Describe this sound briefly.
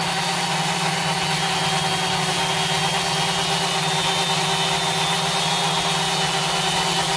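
Homebuilt X-frame quadcopter's electric motors and propellers whirring steadily as it hovers, a level hum with several held tones and no changes in pitch.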